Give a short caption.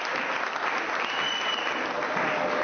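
Audience applauding steadily for the whole stretch, with scattered voices and calls mixed into the clapping.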